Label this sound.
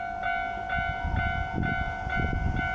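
train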